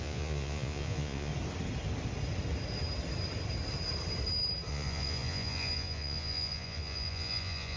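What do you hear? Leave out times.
Passenger train coaches rumbling along the rails as the train runs away round a curve.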